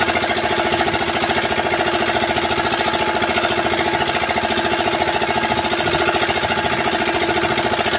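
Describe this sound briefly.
Fishing bangka's engine running steadily under way, with a fast, even beat that holds without change.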